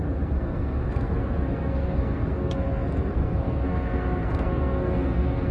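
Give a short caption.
BNSF double-stack intermodal freight train rolling past: a steady low rumble of diesel locomotives and wheels on rail.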